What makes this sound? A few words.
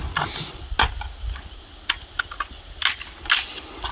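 rifle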